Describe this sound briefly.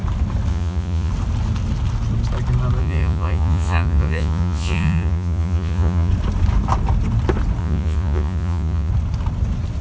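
Pickup truck in four-wheel drive crawling over a rough gravel desert track, heard from inside the cab: a steady low rumble of engine and tyres with frequent clicks and rattles from stones and the cab.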